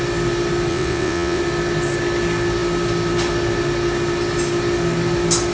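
Steady equipment hum with one constant low tone, and a few faint, sharp ticks spread through it as the AMSCO Eagle autoclave's manual door handwheel is turned to lock the door.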